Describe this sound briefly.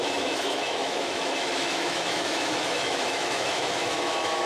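O-gauge model trains running on three-rail track: a steady rumble and clatter of wheels and motors.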